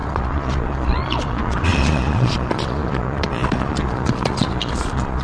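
A tennis racket hits the ball on a serve with a sharp pop just at the start. Scattered pops of ball strikes and bounces on the hard court follow, including a quick run of three near the end.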